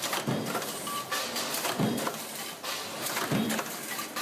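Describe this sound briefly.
Punch press on a junction box production line stamping metal strip through its dies.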